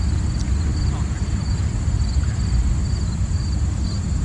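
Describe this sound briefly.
Crickets chirping in a regular pulsing rhythm, with a steady higher insect buzz and a low wind rumble.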